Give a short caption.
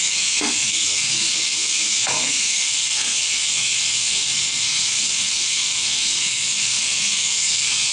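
Kitchen tap running steadily into a stainless-steel sink, a constant hiss, with a few faint short scrapes and knocks.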